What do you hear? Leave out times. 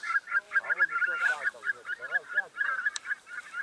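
A flock of greater white-fronted geese calling overhead: many short, high, yelping calls overlapping without a break.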